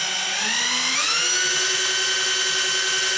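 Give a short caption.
Power drill spinning the shaft of a three-phase induction motor used as an alternator, which is lighting a bank of LED bulbs.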